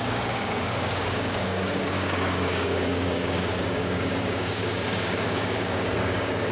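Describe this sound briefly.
Diesel coach buses driving past on a wet road: a steady low engine drone over tyre hiss on the wet asphalt.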